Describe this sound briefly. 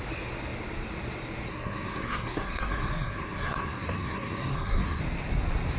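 Crickets chirping in a steady high trill over a low background rumble.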